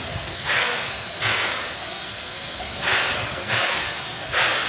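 JNR Class C10 steam tank locomotive standing in steam, giving off short hissing puffs of steam at an uneven rhythm, roughly once or twice a second.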